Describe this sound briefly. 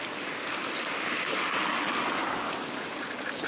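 Steady wind and road noise from riding a bicycle through city streets at night.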